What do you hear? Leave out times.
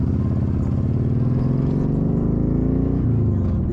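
Motorcycle engine pulling under acceleration.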